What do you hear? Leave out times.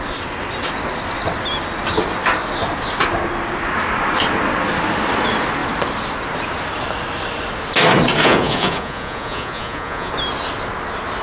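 Dry brushwood and kindling sticks being handled.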